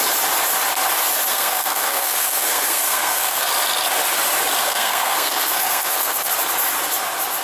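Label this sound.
hiss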